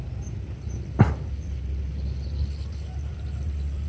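A fishing rod swished through a cast about a second in: one short whoosh falling in pitch, over a steady low rumble.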